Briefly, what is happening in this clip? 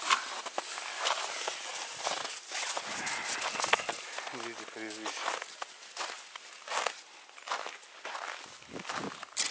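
Irregular crunching and rustling of footsteps in snow and of gear being handled.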